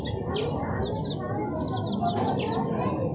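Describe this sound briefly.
Flock of chickens clucking, with many short high chirps overlapping in a continuous chatter.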